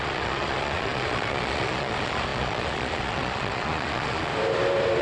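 Steam-hauled heritage passenger train running past with a steady rushing rumble. Near the end, a short multi-note whistle chord sounds for about a second and a half and is the loudest part.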